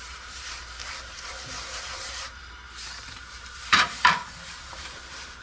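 Silicone spatula stirring and scraping a crumbly mix of powdered milk, condensed milk and ghee around a nonstick pan, a steady rubbing. A little over three and a half seconds in come two loud knocks about a third of a second apart.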